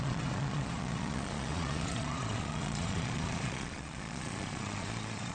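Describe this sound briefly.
Steady background noise with a low engine drone and indistinct voices.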